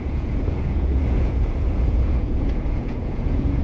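Motorcycle on the move heard from the rider's helmet: a steady wind rumble on the microphone over the engine's drone, with a faint engine note coming up near the end.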